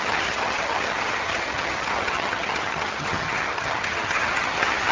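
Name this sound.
audience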